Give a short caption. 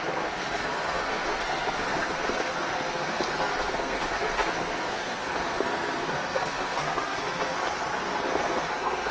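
Shallow rocky stream running steadily, water rushing and trickling over stones and small cascades close by.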